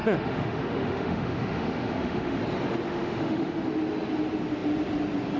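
Santiago Metro train running along the platform, a steady rumble with a motor hum that slowly drops in pitch as the train slows.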